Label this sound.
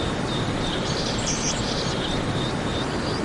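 birds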